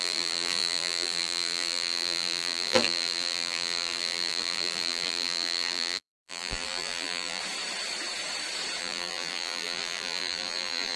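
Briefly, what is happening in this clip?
Night forest ambience: a steady high-pitched insect chorus over a constant rushing of water.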